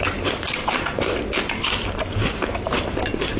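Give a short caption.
Close-miked mouth sounds of a person eating rice and curry by hand: wet chewing, lip smacks and sharp clicks.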